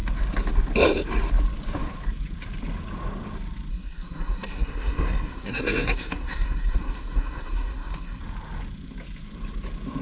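Uneven low wind rumble on the microphone, with a couple of brief faint sounds about half a second in and again about five and a half seconds in.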